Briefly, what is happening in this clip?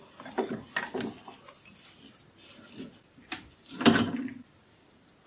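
Tools and parts of a hydraulic bicycle brake bleed kit being handled: irregular bursts of rustling and rubbing, with sharp clicks in between.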